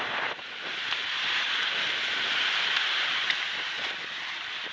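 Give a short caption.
Small waves washing onto a shell beach, mixed with wind on the microphone.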